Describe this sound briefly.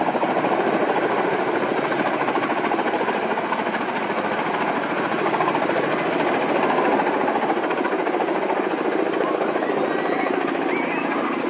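Coaxial-rotor helicopter hovering and climbing with a loaded water bucket slung beneath. Its rotors give a steady, fast chop, with the turbine engines running under it.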